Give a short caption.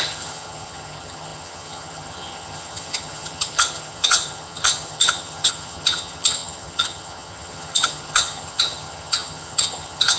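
A metal spoon clinking against a container while thick red pepper paste is scooped into the pan.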